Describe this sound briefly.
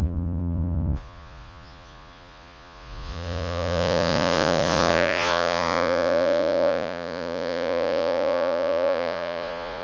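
Maserati Ghibli's turbocharged V6 under acceleration.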